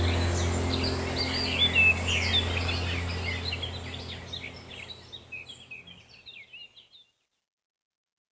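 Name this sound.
birds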